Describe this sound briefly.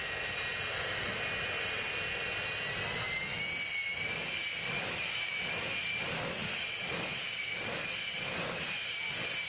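Jet engine of a jet-powered Kenworth drag-racing semi truck running while standing still, with a steady high whine.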